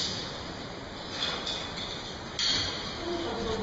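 Sharp metallic clinks of caving rigging hardware: a clink right at the start that rings briefly, a second about two and a half seconds later, and fainter taps between. A short voiced sound follows near the end.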